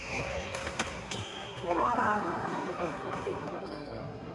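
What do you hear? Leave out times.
Doubles badminton rally in a large echoing hall: sharp racket strikes on the shuttlecock and thuds of footsteps, with many short shoe squeaks on the court floor. Voices call out between shots.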